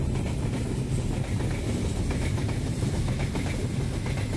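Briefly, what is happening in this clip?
Long freight train of open coal wagons rolling past: a steady rumble of steel wheels on the rails.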